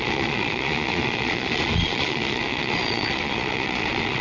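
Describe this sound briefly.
Steady outdoor bush ambience.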